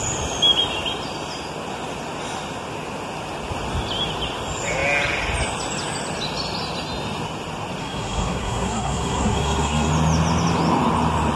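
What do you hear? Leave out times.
Birds singing, with many short chirps and a sheep bleating now and then, over a steady background noise.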